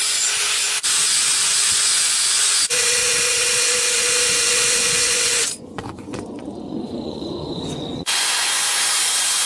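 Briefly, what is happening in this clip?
A cordless drill spins a wire wheel brush against a rusty steel hatchet head: a steady motor whine under the hiss of the wire scrubbing off rust.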